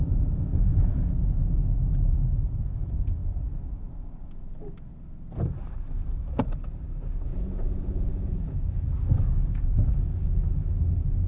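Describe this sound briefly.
Steady low rumble of a car driving on a paved road: engine and tyre noise.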